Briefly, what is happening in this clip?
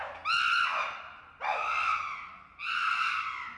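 Chimpanzees screaming.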